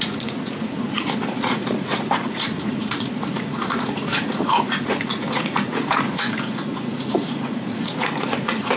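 Close-miked chewing and biting of fried chicken wing meat: irregular wet clicks and smacks of a mouth eating.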